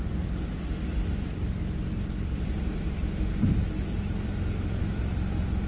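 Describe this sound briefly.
Inside a car's cabin: low rumble of engine and road noise while driving.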